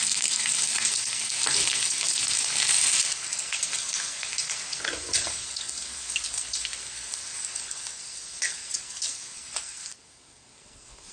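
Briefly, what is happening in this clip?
Slices of duck sizzling in their own rendered fat in a frying pan, with metal tongs clicking against the pan as the slices are turned.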